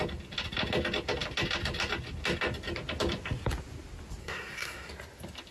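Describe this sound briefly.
Kinkuma golden hamster gnawing at its cage.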